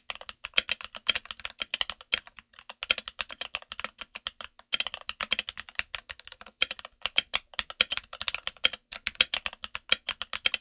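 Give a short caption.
Fast, continuous typing on a Redragon K530 mechanical keyboard with Gateron Milky Yellow linear switches and SA-profile ABS keycaps, modded with the Tempest mod, switch pads and felt: dense, uneven key clacks.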